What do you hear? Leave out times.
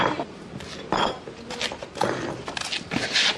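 Clay paving bricks being laid by hand, knocking and clinking against each other in a run of sharp, irregular clacks.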